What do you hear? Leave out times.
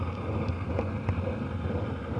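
Model train rolling along the track, heard from a camera riding in a gondola at the head of the train: a steady rumble of wheels on rail and the car's rattle, muffled by the camera's waterproof case, with small clicks throughout.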